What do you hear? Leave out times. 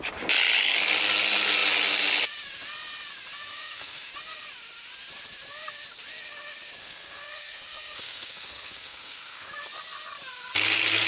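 Electric angle grinder with a diamond polishing pad wet-sanding the edge of a cast concrete countertop. It runs loud briefly.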